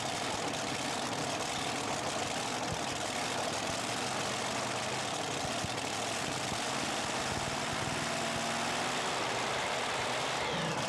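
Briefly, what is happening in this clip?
Engine idling steadily, a constant drone with no revving.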